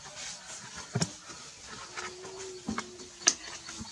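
A few short, sharp knocks and taps on a plastic bucket as it is handled and climbed on, spaced a second or so apart, with a faint steady hum for about a second in the middle.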